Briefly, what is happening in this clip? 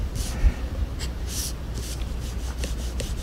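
Pencil sketching on paper.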